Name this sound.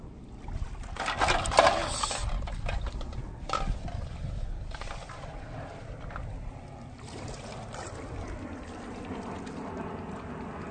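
aircraft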